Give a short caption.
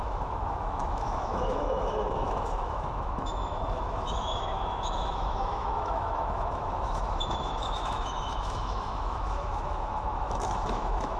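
Floorball play: shoes squeaking on the court floor in short high chirps, with sticks and the plastic ball clacking, over a steady hall hum.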